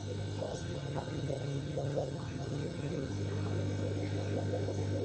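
Steady low electric hum of aquarium pumps, with soft, irregular gurgling and bubbling of water as air is purged from the siphon water-change lines feeding the tanks.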